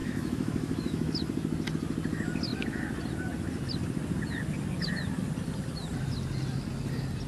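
An engine running steadily, a low even hum, with short high chirps scattered over it.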